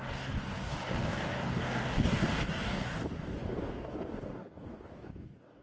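Four-wheel-drive SUV driving along a road toward and past the microphone: its engine and tyre noise builds over the first two seconds, then dies away to nothing by the end, with wind buffeting the microphone.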